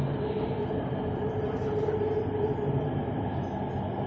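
BTS Skytrain electric train running between stations, heard from inside the car: a steady rumble with a held whine through roughly the first three seconds.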